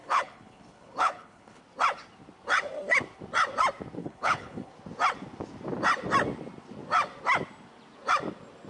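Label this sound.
dog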